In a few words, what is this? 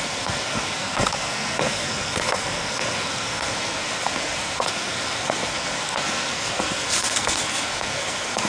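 footsteps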